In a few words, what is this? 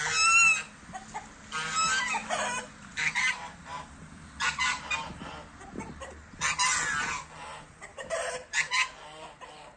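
chicken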